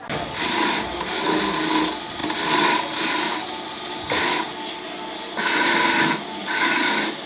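Small electric corn grater: ears of fresh corn pressed by hand against its spinning perforated steel drum, rasping in repeated strokes roughly once a second over the steady whir of its little motor.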